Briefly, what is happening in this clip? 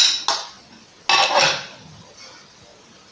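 A spoon clinking and scraping against a bowl as melted chocolate is scraped out.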